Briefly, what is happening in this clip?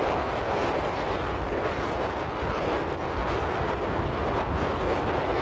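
Steady wind rush on the microphone over open water, with a low rumble underneath and no sharp shots or bangs.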